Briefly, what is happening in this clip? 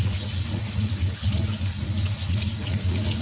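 Kitchen tap running steadily into a stainless steel sink, the stream splashing over a potato as it is scrubbed with a bristle vegetable brush, with fine crackling splashes throughout. A steady low hum runs underneath.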